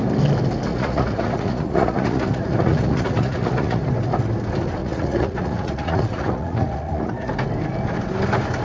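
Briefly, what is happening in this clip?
Mitsubishi Lancer Evolution VI rally car's turbocharged four-cylinder engine running hard on a gravel stage, heard from inside the cabin, with the revs rising and falling through the gears. Frequent clicks and knocks come from gravel and the rough road under the car.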